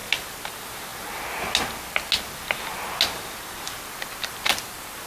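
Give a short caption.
Scattered small, sharp clicks and taps, about a dozen at uneven intervals, from gloved hands handling the laptop's battery connector and its cable at the motherboard.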